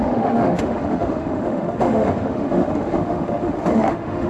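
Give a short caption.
Wire-pointing machine running, a steel rod being fed through its grooved rollers to taper the rod's end, with a steady mechanical rumble and clatter. Four sharper knocks come at uneven intervals.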